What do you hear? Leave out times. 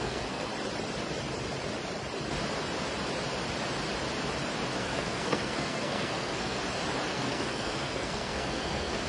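Torrential wind-driven rain in a strong storm, falling on and around a corrugated metal roof: a steady, dense hiss of downpour with no let-up.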